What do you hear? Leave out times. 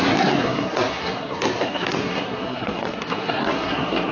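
New Year fireworks going off all over a city: a continuous barrage of overlapping bangs from rockets and firecrackers, near and far, with occasional high whistles among them.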